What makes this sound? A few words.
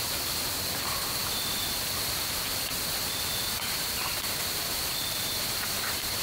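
woodland ambience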